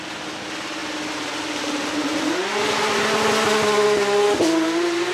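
Porsche 991 GT3 Cup race car's 4.0-litre flat-six accelerating hard, revs climbing, with a quick upshift a little over halfway through as it drives past close by.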